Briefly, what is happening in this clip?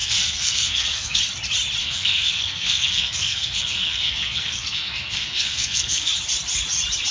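A large flock of budgerigars chattering and chirping, many birds at once in a dense, steady chorus.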